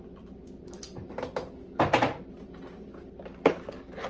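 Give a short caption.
Cardboard mailer box being handled and turned over: scattered taps, knocks and scrapes of the cardboard.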